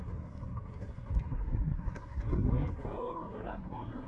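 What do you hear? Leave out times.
Wind buffeting the microphone in irregular low gusts, with water lapping at the hull of a small fishing skiff.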